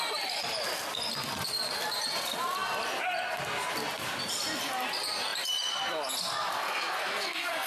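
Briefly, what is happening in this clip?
Basketball dribbled on a hardwood gym floor during play, under steady chatter from spectators, all echoing in a large gym.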